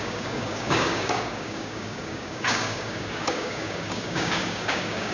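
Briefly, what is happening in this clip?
Knife strokes on a cutting board while a stingray is cut up: irregular short knocks and brief scraping strokes, a dozen or so, with a couple of sharper chops, over a steady low hum.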